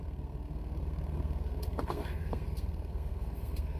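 Semi truck's diesel engine idling, a steady low rumble heard from inside the parked cab, with one light click about halfway through.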